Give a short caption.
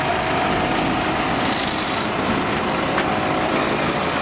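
An engine running steadily: a constant hum over a rushing hiss, with no change in speed.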